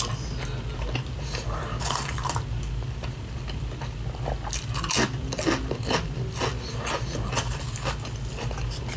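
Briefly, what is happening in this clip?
A person chewing a burrito, with scattered moist clicks and smacks of the mouth.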